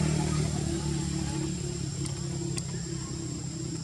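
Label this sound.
vehicle engine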